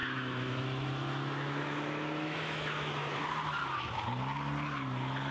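Mk1 Volkswagen Golf race car cornering hard with its tyres squealing. The engine note holds steady, dips about four seconds in, then climbs again as it pulls away.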